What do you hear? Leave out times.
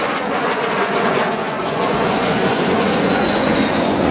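Avro Vulcan delta-wing bomber flying past, its four Rolls-Royce Olympus jet engines giving a loud, steady jet noise.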